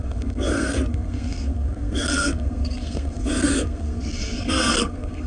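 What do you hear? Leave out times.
Barn owls in a nest box giving hissing 'snore' calls.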